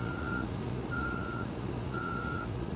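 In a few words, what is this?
back-up alarm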